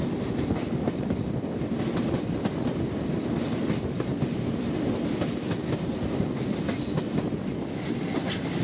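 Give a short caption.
Two English Electric Class 50 diesel-electric locomotives working hard at the head of a train, heard from an open coach window: a deep engine note with a high whine climbing steadily in pitch, over wheel clatter on the rails.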